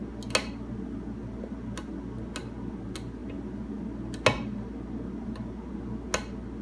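Short, sharp metal clicks from a hook pick and tension wrench working the pins of a mortise lock cylinder during single-pin picking: about eight clicks at irregular intervals, the loudest about halfway through.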